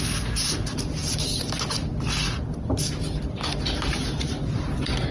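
Soft rustling and sliding of paper and card handled by hand, with a few light taps and a sharper click about five seconds in.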